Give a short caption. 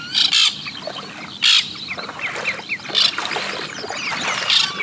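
White-winged terns calling at the nesting colony.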